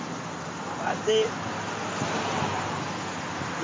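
Steady outdoor background noise, with a short voice sound a little over a second in and speech beginning at the very end.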